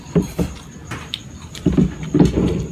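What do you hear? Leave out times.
Drinking iced cola from a glass, with soft sips and small clicks.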